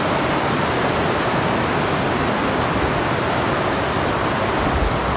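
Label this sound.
stream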